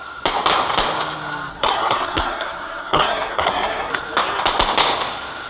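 Fireworks going off: about a dozen sharp bangs at irregular intervals, some in quick pairs.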